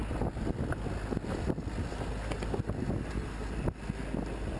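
Wind buffeting the microphone of a camera mounted outside a Jeep Wrangler JK diesel as it drives over a rocky off-road track, over the vehicle's low drone, with irregular knocks and rattles from the rough ground.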